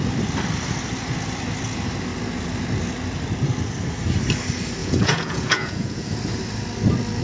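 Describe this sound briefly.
Cat 313 excavator's diesel engine running at a steady pitch.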